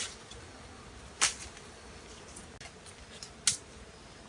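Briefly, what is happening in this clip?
Bamboo poles and sticks being handled, giving about half a dozen scattered light clicks and knocks.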